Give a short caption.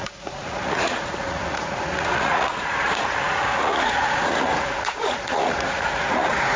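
Crunching and scraping of someone moving on his knees over a crust of sleet on top of ice, coming in about half a dozen rough swells over a steady hiss.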